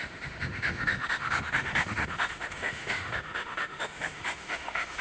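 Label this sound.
dog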